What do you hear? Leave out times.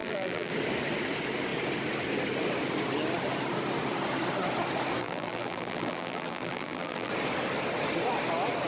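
Water rushing steadily through the open sluices of a canal lock gate as the lock chamber fills.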